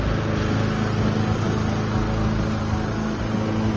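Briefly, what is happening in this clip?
Pope petrol push lawn mower running steadily while it is pushed through long grass.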